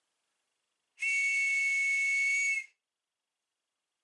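A military-style whistle on a neck chain is blown once in a long, steady, high-pitched blast of nearly two seconds, two close pitches sounding together over a breathy hiss. The blast signals the start of a two-minute silence.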